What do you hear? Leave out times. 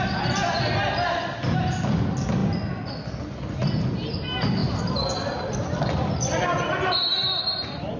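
Basketball being dribbled on a hardwood gym floor, the bounces echoing, amid continuous voices of players, coaches and spectators in a large gym.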